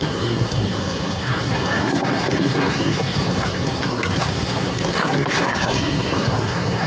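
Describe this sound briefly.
Fishing net being picked over by hand on a wooden boat: quiet rustling of the nylon mesh with scattered small clicks, over a low wash of river water.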